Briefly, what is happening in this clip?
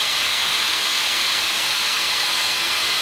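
Food processor motor starting up and running loud and steady with an even hum while canola oil is drizzled through the feed tube to emulsify a soy-milk mayonnaise.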